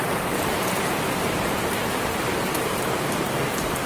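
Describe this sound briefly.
Heavy rain pouring steadily onto the street and parked cars.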